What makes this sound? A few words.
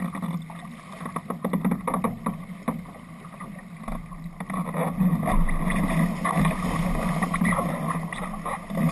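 boat hull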